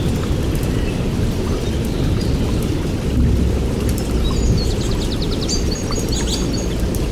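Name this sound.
birds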